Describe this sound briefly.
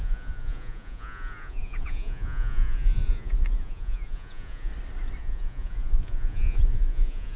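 Crows cawing repeatedly, many short harsh calls one after another, over a low rumble that rises and falls.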